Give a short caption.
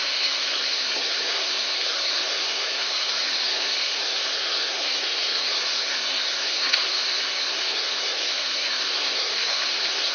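Hair dryer running steadily at one speed, a continuous airy whoosh.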